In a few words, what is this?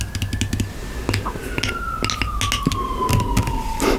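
siren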